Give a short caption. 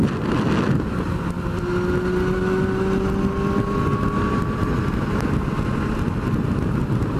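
Yamaha sport bike's inline-four engine running at highway speed under heavy wind rush on a helmet-mounted camera, its note climbing slowly a couple of times as the bike gains speed.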